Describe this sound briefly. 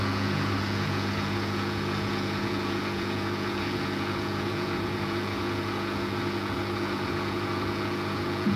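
Miele W 2597 front-loading washing machine in its intermediate spin on a 75°C cottons wash: the drum spins steadily with a constant motor hum.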